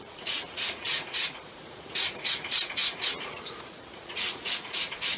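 Hand-pump plastic spray bottle misting water onto a wet watercolour wash: quick hissing squirts, about four a second, in three runs of four or five.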